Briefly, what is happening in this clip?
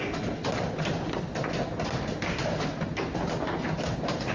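Plastic chess pieces set down on a vinyl board and chess clock buttons pressed in quick turns.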